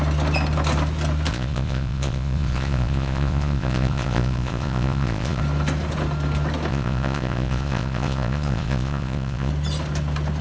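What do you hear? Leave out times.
Komatsu PC80MR-3 midi excavator's diesel engine running at a steady speed while the machine travels and slews. Occasional short high squeaks come through over the engine.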